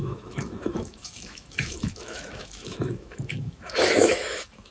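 Wet squelching and smacking as a hand mixes rice with red lentil dal on a plate and carries it to the mouth, eaten by hand. A louder wet mouth noise comes a little past halfway as a handful goes into the mouth.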